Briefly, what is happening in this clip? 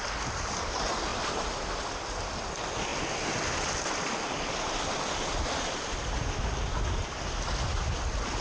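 Sea waves washing against the rocks of a breakwater.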